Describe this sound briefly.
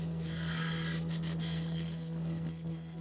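Wood lathe running with a steady motor hum while a hand-held turning tool scrapes and cuts into a spinning figured-maple blank.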